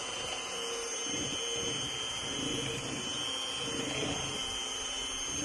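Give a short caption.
Electric hand mixer running with a steady whine, its beaters whipping egg whites into meringue.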